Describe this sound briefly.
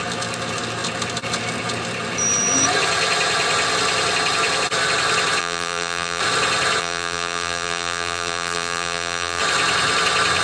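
Small metal lathe running with a steady motor hum while a tailstock-held drill bores into spinning brass hex stock.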